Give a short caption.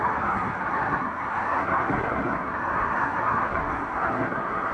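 Bicycle tyres rolling slowly over a loose gravel track, a steady crunching hiss.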